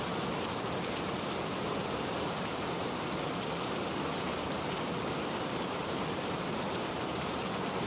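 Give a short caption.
Steady rain falling, an even hiss of many drops that does not change.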